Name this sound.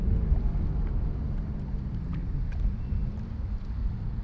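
ambient rumble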